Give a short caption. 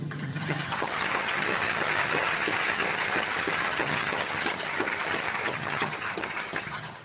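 Audience applauding a finished talk.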